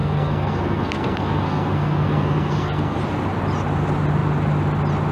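Honda 50 hp four-stroke tiller outboard, a three-cylinder, running steadily at low idle speed with an even hum. A couple of short high chirps come about a second in.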